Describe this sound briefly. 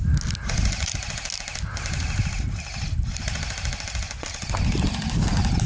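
Gel blaster firing in fast rattling full-auto bursts.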